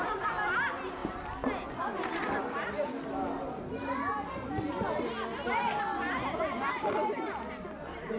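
Many voices chattering over each other, children's voices among them.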